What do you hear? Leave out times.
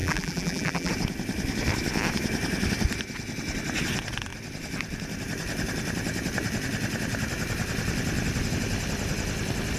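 Helicopter in flight heard on board: the rapid, steady chop of the main rotor with a steady high turbine whine over it.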